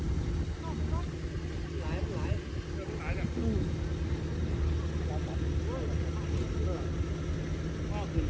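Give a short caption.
An engine running steadily at low speed, a constant low hum, with faint distant voices over it.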